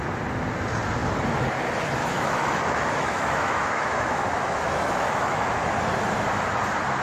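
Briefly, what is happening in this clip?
New Muni light rail train (Siemens S200 LRV) running on the track.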